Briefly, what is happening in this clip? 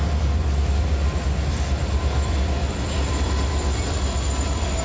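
Norfolk Southern freight train rolling past: a loud, steady low rumble of car wheels on the rails.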